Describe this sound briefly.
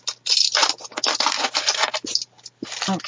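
Paper packaging rustling and crinkling in irregular bursts as hands rummage through a kit box to fish out loose binder clips, over a steady low hum.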